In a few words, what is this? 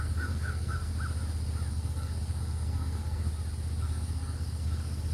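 bird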